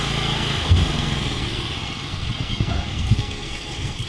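A large, loud portable generator engine running steadily, with a single thump about a second in.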